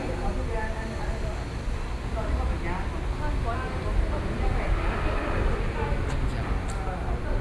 Tianxiang Rd., Zhongshan Dist. - Walking at night in a small way
Walking at night in a small way, Traffic Sound
Please turn up the volume a little. Binaural recordings, Sony PCM D100+ Soundman OKM II
Zhongshan District, Taipei City, Taiwan, April 2014